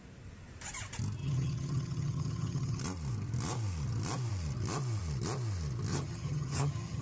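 Kawasaki Ninja 1000's inline-four engine, run without its exhaust silencer, starting about half a second in and idling briefly. It is then revved in quick throttle blips, eight of them about a second and a half apart or less, each rising sharply and falling back.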